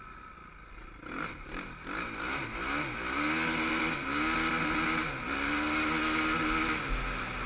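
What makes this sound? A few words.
quad engine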